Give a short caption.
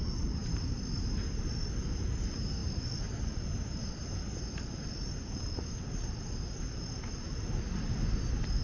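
Steady high-pitched chorus of night insects, over a low, even rumble.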